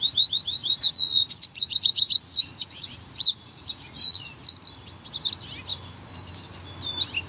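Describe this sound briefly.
Small songbirds chirping and singing almost without pause: quick runs of short high chirps and trills, with sharp downward-sweeping notes in between.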